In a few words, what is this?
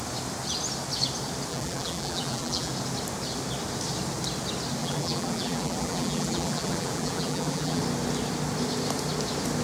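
bird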